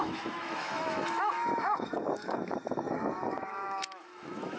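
A mob of calves bawling, with several short overlapping calls. A single sharp click comes about four seconds in, and the bawling falls away after it.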